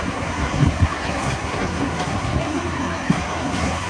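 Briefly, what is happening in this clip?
Dennis side-loader garbage truck's diesel engine running as it works at the kerb.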